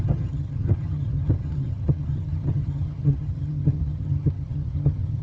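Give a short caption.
Heartbeat.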